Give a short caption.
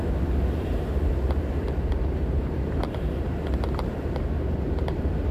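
Steady low engine and road rumble heard from inside a moving truck cab in traffic. A vehicle horn gives short toots.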